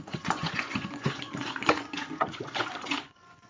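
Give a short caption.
Water pouring from a plastic bottle into a plastic bucket.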